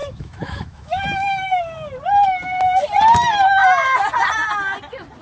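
A series of high-pitched, drawn-out vocal cries, some sliding down in pitch, with two overlapping near the end.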